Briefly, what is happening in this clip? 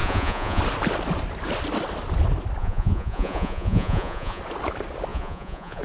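Wind blowing on the microphone in uneven gusts, with small waves lapping at the water's edge.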